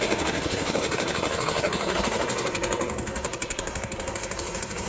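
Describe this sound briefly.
Stationary diesel engine of a portable borewell drilling rig running steadily under load, with a fast, even knocking beat.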